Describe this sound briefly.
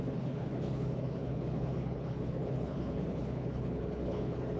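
Cummins ISL diesel engine and Allison B400R automatic transmission of an Orion VII Next Generation transit bus, heard from inside the rear of the cabin while the bus drives: a steady loud engine drone whose pitch shifts a few times as the bus changes speed.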